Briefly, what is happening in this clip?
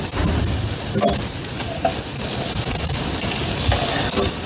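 Metal tongs clicking and tapping against a charcoal grill's grate and an enamel bowl as toasted bread slices are turned and lifted, about a dozen separate sharp clicks, over a faint sizzling hiss from the grill.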